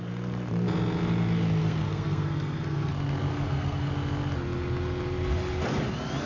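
Riding lawn mower engines running steadily at speed in a mower race, the engine note stepping to a new pitch about half a second in.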